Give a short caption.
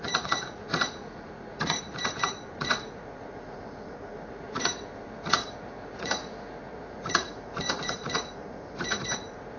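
Olivetti ECR 7700 cash register keypad beeping with each key press, as letters are keyed in by tapping the same key repeatedly.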